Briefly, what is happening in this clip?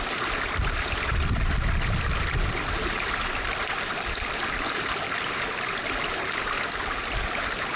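Steady rush of a flowing stream.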